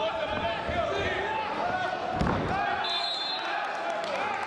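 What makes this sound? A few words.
wrestling match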